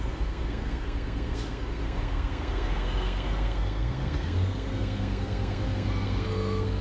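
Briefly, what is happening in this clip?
Heavy diesel engines of an asphalt paver and dump truck running steadily.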